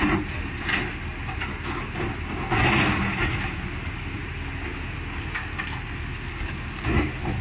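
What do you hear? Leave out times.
Kobelco hydraulic excavator's diesel engine running steadily while it digs, growing louder in several surges as the arm and bucket work under load.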